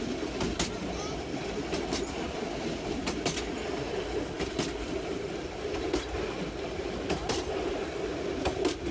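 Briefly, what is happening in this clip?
Passenger train running along the line: a steady rumble of the carriage on the rails.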